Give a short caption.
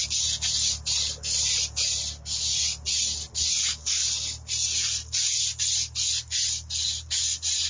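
Sandpaper on a wooden block rubbed back and forth against a hatchet's edge in quick, even scraping strokes.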